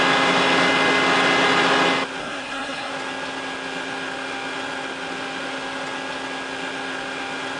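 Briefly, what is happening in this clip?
Steady noise of underground mining machinery, with a whine made of several steady tones.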